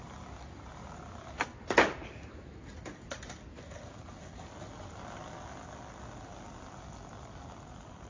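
Skateboard clacking on pavement: a sharp snap about two seconds in, a smaller knock just before it, and a few lighter knocks over the next two seconds, over a steady low hum.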